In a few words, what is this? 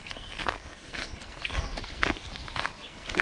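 footsteps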